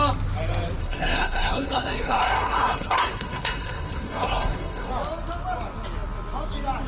八德棒壘場, Bade Dist., Taoyuan City - Playing softball
Next to the stadium, Playing softball, Traffic sound